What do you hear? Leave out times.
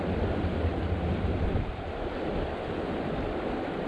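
Mountain creek water rushing over rocks in shallow riffles, a steady noise.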